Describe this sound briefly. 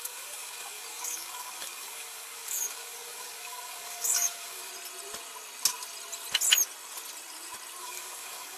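Wire mesh of a cage trap being bent and worked by hand: short, sharp, high squeaks and scrapes of wire rubbing on wire, scattered through.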